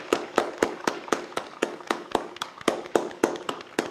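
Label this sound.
clapping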